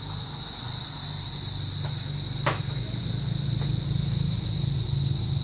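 A steady, high-pitched insect drone of crickets or cicadas runs over a low rumble that grows louder after about two seconds. A single sharp click comes a little under three seconds in.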